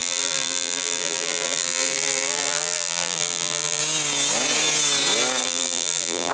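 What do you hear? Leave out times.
Dirt-bike engines revving hard under load on a steep climb, the pitch swinging up and down again and again.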